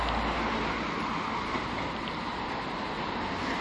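Steady city-street traffic noise, with a deeper rumble during the first second.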